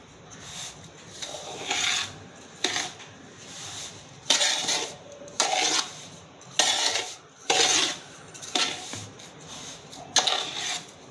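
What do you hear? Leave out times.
Steel spoon stirring sugar into semolina in a large aluminium pot.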